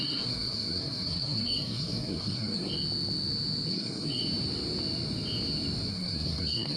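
Crickets: a steady high-pitched trill, with a shorter chirp repeating about once a second.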